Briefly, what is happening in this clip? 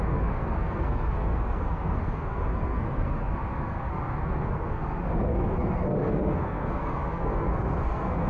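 Approaching thunderstorm.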